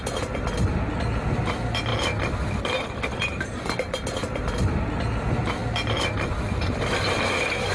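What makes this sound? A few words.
clinking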